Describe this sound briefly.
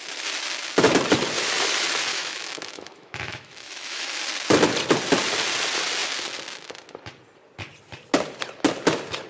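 A 25 mm fireworks compound cake, the Evolution Fireworks Acatenango, firing. A few bangs come first.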